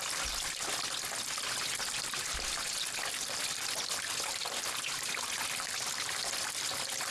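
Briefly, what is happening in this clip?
Water running with a steady trickling, splashing flow.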